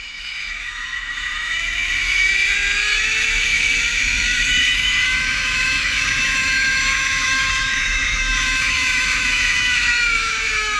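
Zipline trolley pulleys running along the steel cable: a whine that rises in pitch as the rider picks up speed, holds, then falls as the trolley slows near the end. Wind rushes over the microphone throughout.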